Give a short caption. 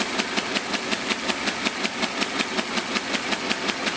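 Heavy industrial boot sole-stitching machine running, a fast, even mechanical clatter of stitch strokes as it sews through the boot's sole edge. It stops briefly a few times and starts again.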